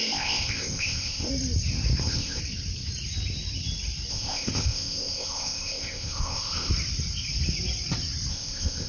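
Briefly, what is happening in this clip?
Steady high-pitched insect chorus over a low rumbling background, with a few faint clicks and rustles scattered through.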